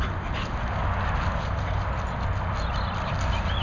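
Two dogs, an English Pointer and a cocker spaniel, playing on grass: scattered light scuffling sounds and a short high whine near the end, over a steady low rumble.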